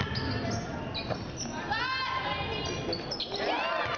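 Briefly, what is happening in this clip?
Basketball game play on a hardwood gym court: the ball bouncing as it is dribbled.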